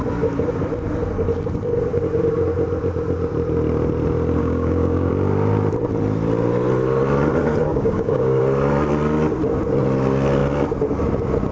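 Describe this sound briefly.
Yamaha MT-09 three-cylinder motorcycle engine running under way, its pitch climbing and dropping again and again as the bike accelerates through the gears and eases off.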